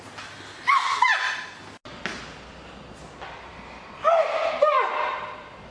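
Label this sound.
human voice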